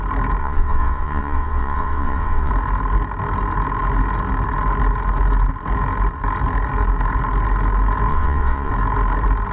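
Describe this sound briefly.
Steady riding noise of a Mongoose Argus fat bike rolling along a gravel road: a continuous low rumble of tyres and wind.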